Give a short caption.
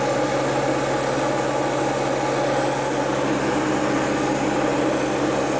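Cabin sound of a Diamond DA-20 Eclipse's four-cylinder Continental piston engine and propeller in cruise: a loud, steady drone with air rush.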